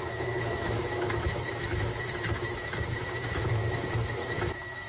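Electric stand mixer with a flat paddle beater running steadily as it beats a stiff butter-and-flour cookie dough; its tone shifts slightly near the end.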